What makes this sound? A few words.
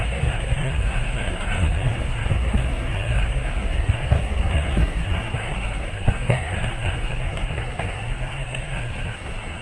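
train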